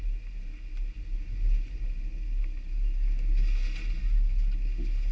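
Jeep Wrangler engine running at crawling speed, a steady low rumble as the Jeep climbs a muddy, rutted trail.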